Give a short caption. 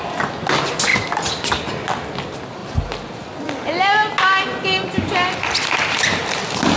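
Celluloid table tennis ball clicking sharply off rackets and the table in a rally, single hits spaced irregularly.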